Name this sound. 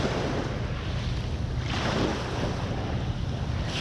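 waves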